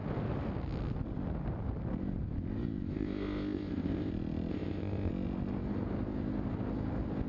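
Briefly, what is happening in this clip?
A 250cc four-stroke single-cylinder motocross bike engine running hard under way, its pitch wandering up and down with the throttle.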